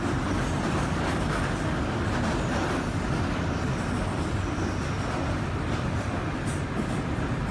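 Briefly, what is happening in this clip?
Ride inside a London Underground 1995 Stock Northern Line train running through a tunnel.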